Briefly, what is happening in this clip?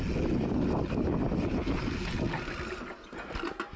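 Wind buffeting the microphone of a camera mounted on a mountain bike riding down a dirt singletrack, mixed with the rumble and rattle of the bike's tyres on the trail.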